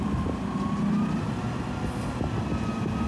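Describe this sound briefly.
Scania P310 gas-powered skip loader truck's engine idling steadily.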